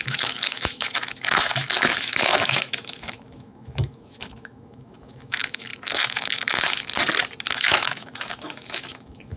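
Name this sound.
foil wrapper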